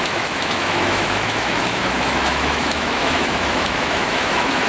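Heavy downpour of rain on a wet street and garden: a steady hiss with scattered sharp drop splashes. A low rumble swells underneath it for about two seconds in the middle.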